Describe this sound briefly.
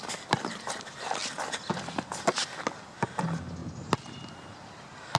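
Basketball play on an outdoor hard court: scattered, irregular knocks and thuds of the ball on the court and hoop over a light outdoor hiss.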